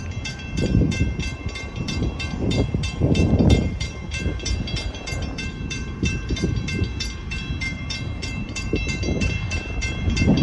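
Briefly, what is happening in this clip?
A train approaching in the distance, its low rumble rising and falling a few times, over the steady rapid ringing of a grade-crossing bell.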